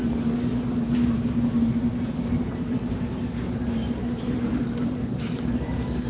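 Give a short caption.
Background noise of a large warehouse store.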